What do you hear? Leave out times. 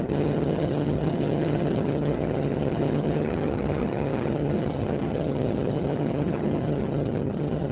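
Wind rushing over the microphone of a camera riding along on a bicycle at speed, mixed with tyre noise on tarmac.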